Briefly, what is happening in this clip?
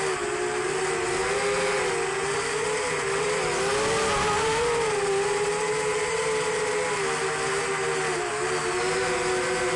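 QAV210 racing quadcopter's brushless motors and propellers whining, heard up close from the camera on the frame. Their pitch wavers up and down continuously as the throttle changes through the flight.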